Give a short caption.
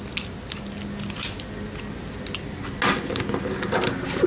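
Wooden snake cube puzzle being twisted and folded by hand: irregular clicks and light knocks of its small wooden blocks against each other and the wooden tabletop.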